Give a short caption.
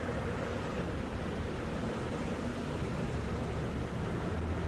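Steady rushing noise of street traffic.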